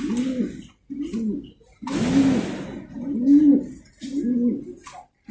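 Domestic pigeon cooing: about five low, arching coos in a row, roughly one a second.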